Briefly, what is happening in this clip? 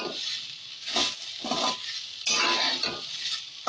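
Metal slotted spatula stirring and scraping chopped radish around a hot karahi, with a light sizzle of the food frying.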